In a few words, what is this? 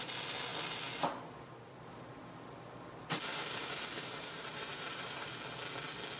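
welding arc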